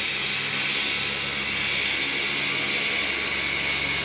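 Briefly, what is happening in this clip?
Twin-engine turboprop airliner coming in to land, its engines and propellers running steadily: a strong high hiss over a low, even propeller hum.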